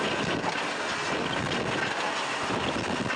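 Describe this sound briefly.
Wind buffeting the microphone: a steady, loud rushing noise with low rumbling gusts.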